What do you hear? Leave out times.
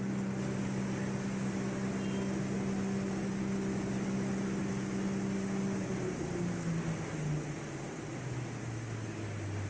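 Sawdust grinder machine running with a steady hum.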